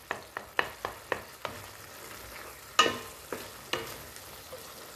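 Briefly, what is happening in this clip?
Mashed pumpkin sizzling in hot oil in a steel pan, fried down on a raised flame to drive off its last water, while a wooden spoon stirs it and now and then clacks and scrapes against the pan.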